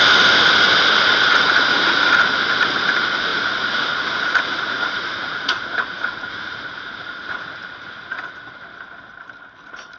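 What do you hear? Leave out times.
Loud rushing airstream over a Nimbus-2 glider's fuselage with a steady whistling hum, heard from a camera on top of the fuselage during the brake-parachute landing approach.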